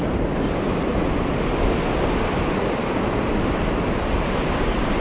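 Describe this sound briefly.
Ocean surf breaking steadily on a sandy beach, a continuous wash of waves that swells and eases, with wind rumbling on the microphone.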